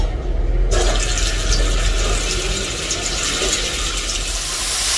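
Food sizzling in hot oil in a pan. The sizzle starts abruptly about a second in and grows louder toward the end.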